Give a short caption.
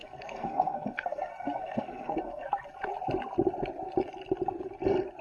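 Muffled water sloshing and gurgling against an action camera held underwater, with many small clicks and knocks.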